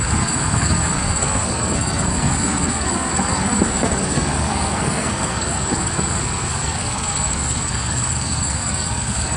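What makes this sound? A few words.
diesel locomotive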